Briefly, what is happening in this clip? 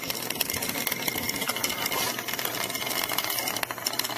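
Small motor of a toy mouse whirring with rapid clicking as it runs across the floor.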